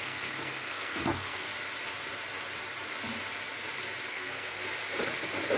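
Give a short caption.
Pieces of lamb sizzling steadily in a non-stick frying pan over a gas flame.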